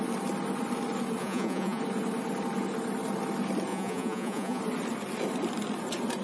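Tractor engine running steadily at an even pace, with a low, constant hum.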